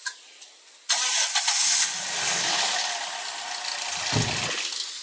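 Toyota Corolla Altis VVT-i petrol engine starting: it cranks and catches about a second in and runs fast at first. It gives a brief low surge near the end, then settles to a quieter steady idle.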